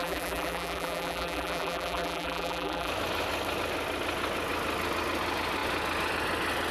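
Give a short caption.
Diesel engine of a wheeled tractor with a front loader, running steadily at idle.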